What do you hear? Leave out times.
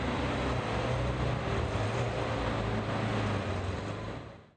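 Lamborghini Aventador S's V12 engine running at a steady low speed as the car creeps past, loud and even in pitch.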